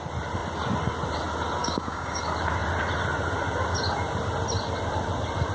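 Distant diesel locomotive's engine, a low steady rumble, with birds chirping faintly over it and one sharp click about one and a half seconds in.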